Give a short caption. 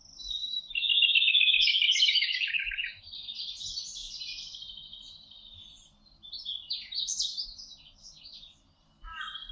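Several songbirds singing in turn in a forest chorus, one varied phrase after another with short pauses between.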